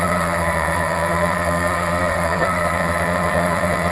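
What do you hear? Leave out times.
Blade 350QX quadcopter's four brushless motors and propellers whirring steadily, heard close up from the camera on the drone. The whine's pitch wavers as the throttle changes.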